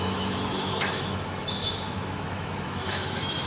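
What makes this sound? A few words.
background noise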